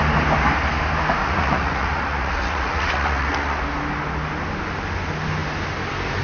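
Steady low vehicle rumble with a broad noisy wash, slowly fading.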